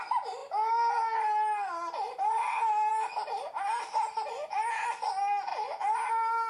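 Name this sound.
baby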